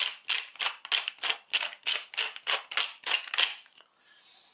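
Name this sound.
pepper mill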